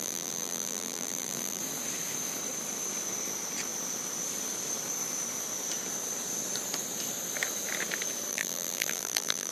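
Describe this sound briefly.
Steady high insect drone over a constant hiss.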